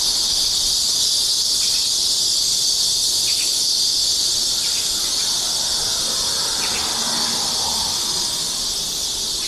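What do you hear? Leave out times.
A chorus of cicadas buzzing steadily at a high pitch, with a few short faint chirps over it.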